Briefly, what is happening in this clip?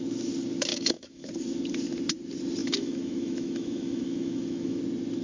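Steady low hum of an idling patrol car heard from inside its cabin, with a few scattered light clicks.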